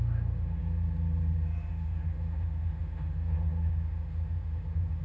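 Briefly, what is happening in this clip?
Pinzgauer off-road vehicle's engine idling with a steady low drone.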